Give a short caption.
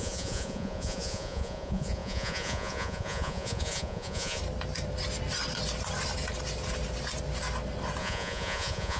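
Paper stickers and planner pages being handled: irregular rustling and scratching of paper, with scattered sharp taps as stickers are peeled off their sheet and pressed onto the page, over a steady low hum.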